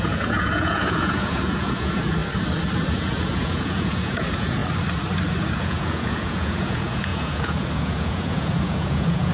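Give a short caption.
Steady low outdoor background rumble, with a few brief faint higher sounds now and then.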